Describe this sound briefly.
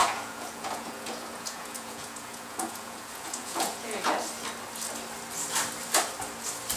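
Plates and cutlery clinking and knocking, in scattered bursts as dishes are handled and set down on a kitchen counter.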